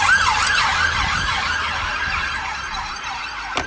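Police siren sounding a fast yelp, a rising-and-falling wail about three times a second, growing slightly fainter. A single sharp click near the end.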